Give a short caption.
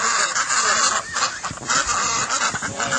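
A flock of domestic ducks quacking all together in a loud, continuous clamour of overlapping calls.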